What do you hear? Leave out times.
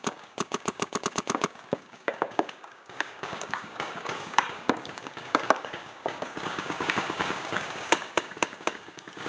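Paintball markers firing rapid strings of shots in several bursts, with short breaks between them.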